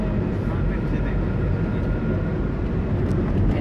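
Steady low rumble of road and engine noise inside a car's cabin while cruising at highway speed.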